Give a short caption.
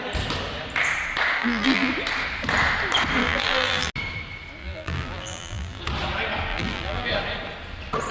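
Basketballs bouncing and being dribbled on a hardwood gym floor, with the indistinct voices and calls of players.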